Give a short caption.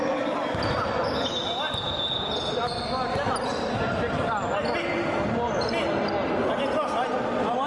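Basketball game on a hardwood court: the ball bouncing, short high-pitched sneaker squeaks, and players' and onlookers' voices, all echoing in a large gym hall.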